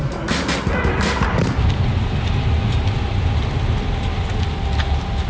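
Car driving: a steady low road rumble from inside the car, after a couple of seconds of sharp knocks and clicks.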